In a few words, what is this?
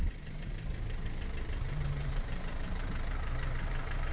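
van engine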